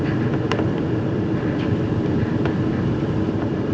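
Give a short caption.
Car ferry under way: a steady rumble of the ship's engines and machinery mixed with wind and sea noise over the open bow, with a constant drone running through it.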